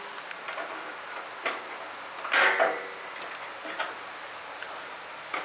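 Thin baling wire being worked loose from a mower-deck tension spring, giving a few faint metallic ticks and one sharp click about two seconds in.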